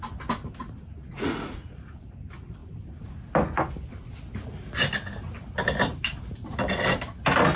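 Glassware set down on a wooden table: a few light clinks, then a sharp knock about three seconds in as a stemmed glass bowl goes down. Scattered clatter of small glass dishes and a spoon follows.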